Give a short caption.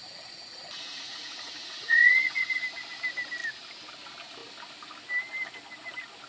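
A shallow stream running over rocks, a steady rush of water.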